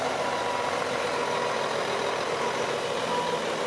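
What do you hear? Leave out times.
Heavy diesel truck engine idling steadily.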